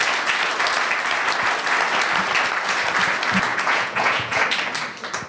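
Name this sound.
applause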